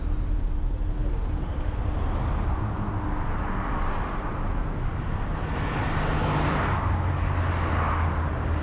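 Road traffic on a multi-lane road: vehicles passing one after another as swells of tyre and engine noise, over a steady low rumble.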